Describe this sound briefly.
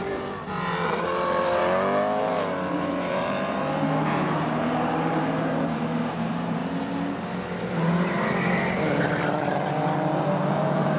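Several saloon race car engines revving as the cars pass through the track's curves. Their pitch keeps rising and falling as they lift and accelerate, and several engines overlap.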